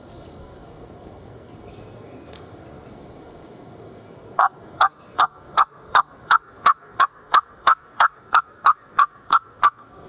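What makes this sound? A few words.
turkey call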